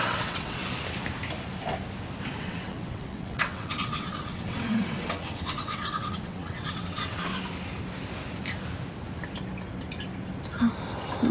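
Manual toothbrush scrubbing teeth in a run of short, brisk strokes.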